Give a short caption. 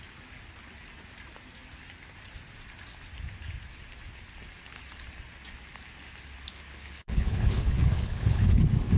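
Skewered lamb testicle kebabs sizzling over hot charcoal, a steady crackling hiss of juices dripping onto the coals.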